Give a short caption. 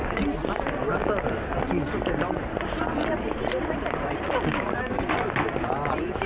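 Footsteps of a group walking across a hard floor, many irregular clicks, with faint indistinct voices of people talking.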